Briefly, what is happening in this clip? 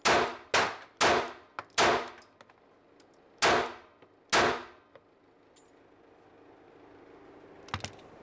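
A 9mm pistol fired about seventeen times, each a sharp crack.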